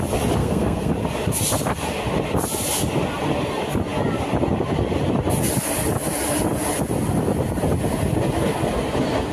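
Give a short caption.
Electric suburban local train running along the track, heard from inside the coach: a steady rumble with wheel clicks and a few brief high hissing surges.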